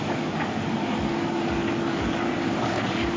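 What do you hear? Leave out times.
JCB 3DX backhoe loader working: its diesel engine runs steadily under load with a constant whine, while the backhoe bucket scrapes through earth and broken stone with irregular sharp clanks and knocks.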